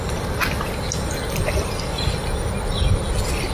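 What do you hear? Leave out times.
Open-air riverbank ambience: a steady low rumble of wind and moving floodwater, with scattered short insect chirps and a faint steady high trill above it.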